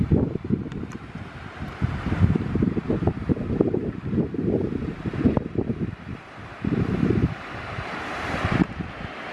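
Gusty wind blowing across the camera microphone, a low, uneven noise that swells and drops.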